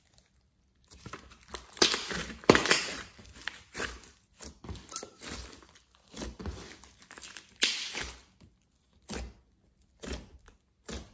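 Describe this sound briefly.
Hands squeezing and pulling apart a large lump of thick slime, crackling and popping with many sharp clicks as trapped air pockets burst.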